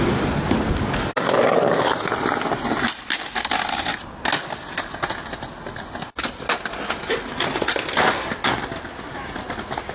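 Skateboard wheels rolling over concrete and paving, with sharp clacks of the board popping and landing. The sound cuts off abruptly twice as one short phone clip gives way to the next.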